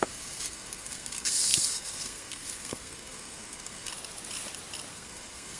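Paper instruction booklet being handled: a sharp click about a third of half a second in, then a short paper rustle a little under one and a half seconds in, followed by a few faint ticks.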